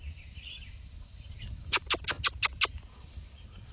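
A quick run of about six sharp clicks about two seconds in, over a steady low rumble of wind on the microphone.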